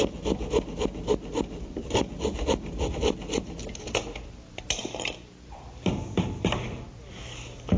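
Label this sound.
handsaw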